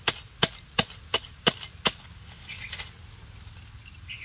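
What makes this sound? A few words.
machete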